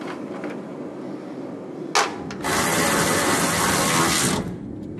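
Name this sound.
electric ratchet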